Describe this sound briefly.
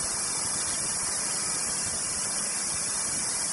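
Steady, even hiss with a faint low hum underneath.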